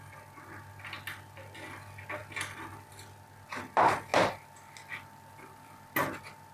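Aluminium frame parts of a mini CNC machine clicking and knocking as the vertical post is handled and set against the slotted base: small scattered clicks, two sharp knocks close together about three and a half seconds in, and another about two seconds later.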